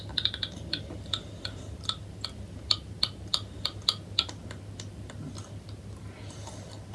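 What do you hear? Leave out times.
Chewing a crunchy snack.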